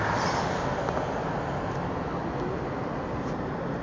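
Steady road and tyre noise from a moving vehicle, heard from inside it. A passing car swells it briefly in the first second before it eases off.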